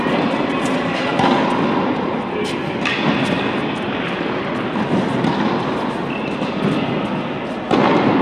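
Tennis ball struck by racquets in a rally, four sharp hits a second or two apart, echoing in an indoor tennis hall; the last and loudest, near the end, is a serve.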